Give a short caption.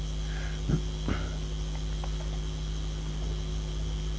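Crickets chirping faintly, a stream of short, very high-pitched pulses, over a steady low hum.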